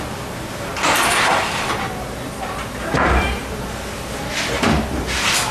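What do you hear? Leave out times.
A hand handling a white-painted wooden rack: a series of short wooden knocks and clunks as the slats and frame are touched and shifted.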